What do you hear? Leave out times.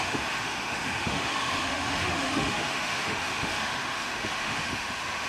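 Tractor diesel engine running steadily under load while pulling a reversible mouldboard plough through the soil.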